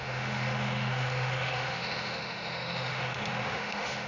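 A low steady hum under a light hiss, with a bird's rapid high trill for about a second and a half midway and a few faint clicks near the end.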